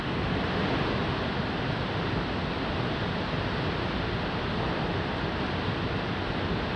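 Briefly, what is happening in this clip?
Niagara Falls: a steady, unbroken rush of water pouring over the falls and crashing into the gorge below.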